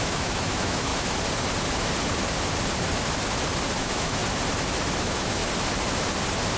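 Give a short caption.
TV static: a steady, even hiss of noise, brightest in the treble, holding one level throughout.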